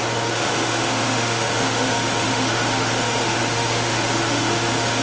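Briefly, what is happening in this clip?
Flatmaster drum sander running steadily with a constant hum, its sandpaper-wrapped drum spinning.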